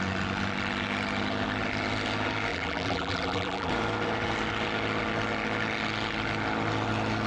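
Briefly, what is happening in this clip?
Airbus A400M's four turboprop engines with eight-bladed propellers at takeoff power, a loud steady propeller drone as it rolls and lifts off.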